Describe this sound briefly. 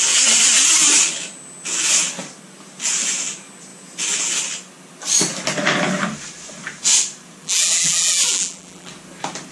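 Electric motor and gear drivetrain of a radio-controlled rock crawler whining in repeated short bursts as it is driven, the pitch rising and falling with the throttle. Short knocks and clatters come between the bursts as the crawler climbs over clutter on the floor.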